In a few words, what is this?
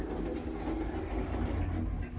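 elevator door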